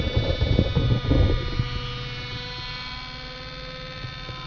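Minn Kota Ultrex trolling motor running out of the water with the prop off: a steady electric hum with many tones. The motor housing is being turned by hand to find its quietest running position. Handling knocks and rattles over it in the first two seconds, then it runs evenly.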